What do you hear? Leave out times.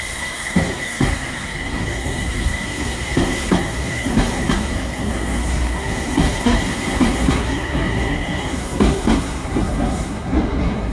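An E721 series 1000 electric train pulling out of the station, its wheels clacking over rail joints in pairs that come quicker as it gathers speed.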